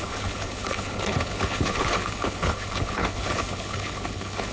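A cloth wiping and handling a cardboard box on a counter: soft rubbing broken by scattered light taps and knocks, the loudest about three seconds in.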